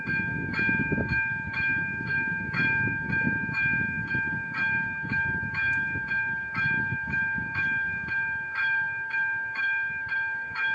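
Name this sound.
crossing bell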